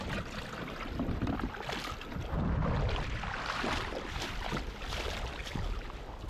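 Water splashing and sloshing in irregular strokes, with a louder surge about two and a half seconds in.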